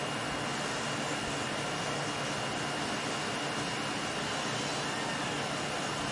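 Steady mechanical hum with a hiss and a thin high tone, unchanging and without breaks.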